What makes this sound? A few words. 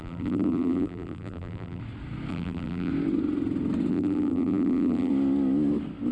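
dirt bike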